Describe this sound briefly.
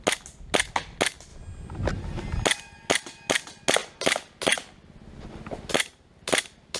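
WE Glock 18C green-gas blowback airsoft pistol firing single shots in quick succession, each a sharp crack as the gas cycles the slide.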